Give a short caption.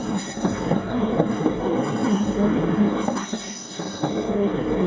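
A Dutch NS locomotive-hauled passenger train rolls slowly past on curving track.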